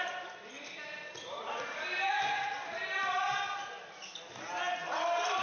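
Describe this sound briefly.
Handball being played in a sports hall: the ball bouncing on the court floor among repeated high-pitched squeals and voices, echoing in the large hall.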